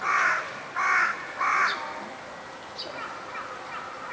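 A crow cawing three times in quick succession, followed by faint chirps.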